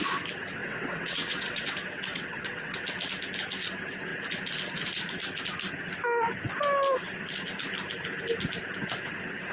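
Qiyi Thunderclap V3 M magnetic 3x3 speed cube being twisted by hand: runs of quick plastic clicks as the layers turn, with short pauses between runs.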